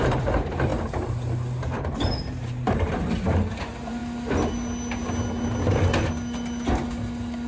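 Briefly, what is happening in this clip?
Battle Motors garbage truck running with its McNeilus rear-loader packer working.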